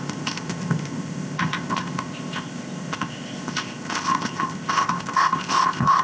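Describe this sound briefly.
Hand ratchet clicking and metal tools knocking as exhaust manifold bolts are worked loose.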